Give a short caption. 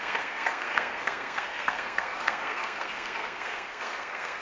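Audience applauding.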